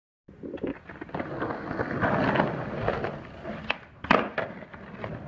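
Silence for about half a second, then skateboard wheels rolling over rough concrete, rattling with many small clicks. Two sharp clacks of the board striking the ground come a little after the middle, the second the loudest.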